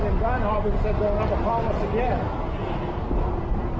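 A faint, distant man's voice talking in short phrases over a low, steady background rumble.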